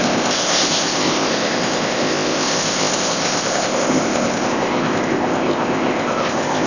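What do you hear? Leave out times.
Bacon rashers sizzling in hot fat in a frying pan on a portable gas stove.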